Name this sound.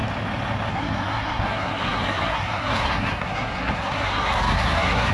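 truck engine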